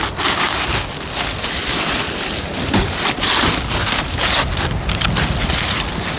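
Rustling and crackling of leaves, stems and vines in forest undergrowth, with a few louder snaps in the middle; it cuts off abruptly near the end.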